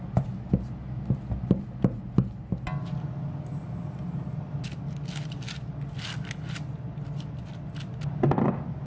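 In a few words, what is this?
kitchen appliance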